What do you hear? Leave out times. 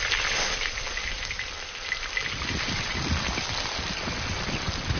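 Sliced tomatoes sizzling as they go into a hot metal pan.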